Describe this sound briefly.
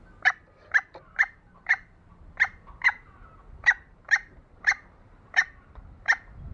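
Junglefowl hen calling, the hen lure call used to draw wild junglefowl.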